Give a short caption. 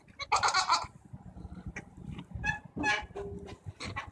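Goat making harsh, fluttering, rattling calls, the tongue-flapping sound goats make when squabbling.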